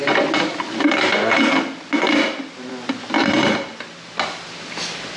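Metal cookware and utensils clinking and scraping in irregular knocks, some with a short metallic ring.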